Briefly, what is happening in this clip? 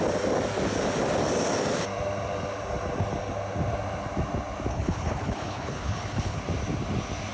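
Four-engine C-130J-type military turboprop taxiing on the runway.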